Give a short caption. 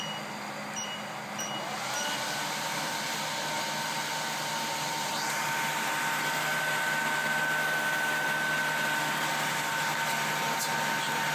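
The hot-air blower of a Bird 8888 BGA rework station runs with a steady whine and rushing air.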